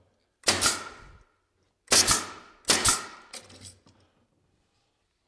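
Pneumatic nail gun firing into particleboard stretcher pieces: six sharp shots in three quick pairs, each trailing off briefly.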